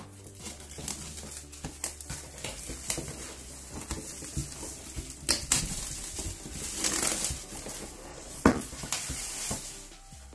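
Plastic shrink wrap being slit and pulled off a cardboard board-game box, crinkling and crackling, with the light knocks of the box being handled. A sharp knock comes just before the end.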